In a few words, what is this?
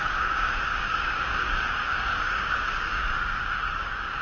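wind noise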